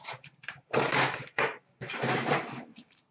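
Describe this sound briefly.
A cardboard trading-card box being opened and foil hockey card pack wrappers crinkling and tearing open, in irregular bursts of rustling and crackling.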